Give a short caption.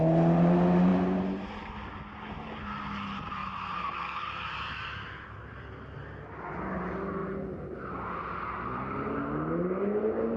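Rally cars driven hard through corners one after another, engines revving up and down through the gears, with tyre squeal as they slide.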